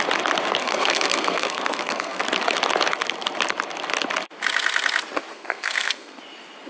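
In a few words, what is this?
crackling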